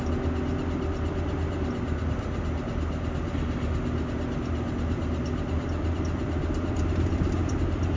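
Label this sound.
car engine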